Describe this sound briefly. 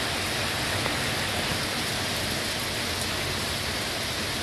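Heavy rain pouring down hard and steadily on trees, lawns and street: a dense, even hiss of downpour.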